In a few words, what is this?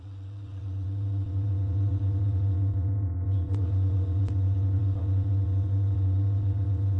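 film score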